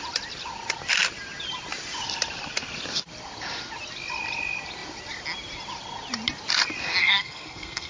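Outdoor grassland ambience with short animal and bird calls: a sharp cry about a second in, repeated brief chirps, a held whistle in the middle and a warbling call later. Two sharp clicks come late on.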